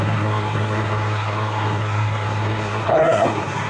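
Steady low hum under an even background noise, with a short voiced sound, a brief murmur from a man, about three seconds in.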